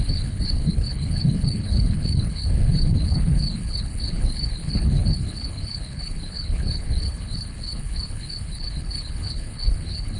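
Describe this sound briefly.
Crickets chirping in a steady, rapid pulsing trill, over a louder low, uneven rumble that swells a couple of times.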